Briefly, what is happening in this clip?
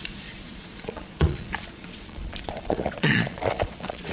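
A man drinking from a plastic water bottle, with faint swallowing and bottle sounds.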